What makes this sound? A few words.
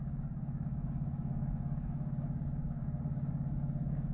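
dragster engine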